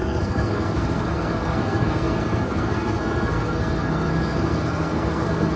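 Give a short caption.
Suzuki Access 125 scooter's single-cylinder engine running at a steady, even pitch.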